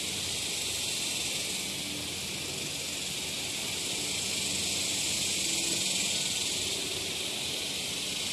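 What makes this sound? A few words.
ambient hiss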